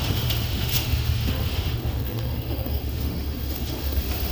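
Steady low rumble of a pickup truck on the move, heard from its open cargo bed on a dirt track.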